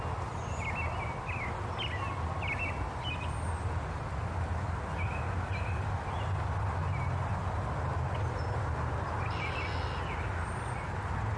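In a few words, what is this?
horse hooves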